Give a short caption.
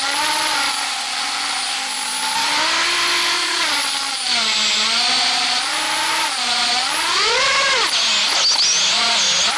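FPV quadcopter's brushless motors and propellers, heard from the onboard camera, whining steadily with a pitch that rises and falls with throttle.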